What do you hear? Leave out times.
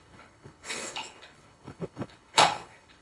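Metal fork clattering and scraping against a plate in a few quick jabs.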